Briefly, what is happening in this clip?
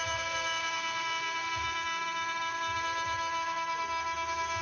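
CNC milling machine's spindle driving an end mill through a metal plate, cutting steadily with a high, multi-toned whine over an uneven low rumble, as in a roughing pass clearing a pocket.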